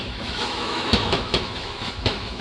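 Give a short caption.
Gloved punches landing during a boxing bout: more than a dozen sharp smacks, irregularly spaced and some coming in quick flurries.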